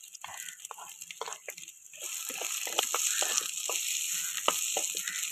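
Chopped onions sizzling in hot groundnut oil in a clay pot, with a wooden spatula scraping and knocking against the pot as they are pushed in and stirred. The sizzle grows louder about two seconds in.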